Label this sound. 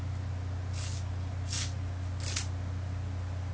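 bandage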